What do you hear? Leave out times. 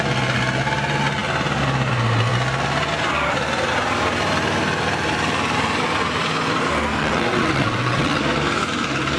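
Zetor tractor's diesel engine working hard as the tractor drives through deep mud, its note rising and falling with the throttle.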